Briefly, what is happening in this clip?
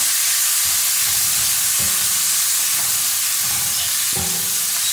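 Coconut pieces and spices frying in hot oil in a steel wok, a steady loud sizzle. A silicone spatula stirring through them makes a few soft knocks against the pan.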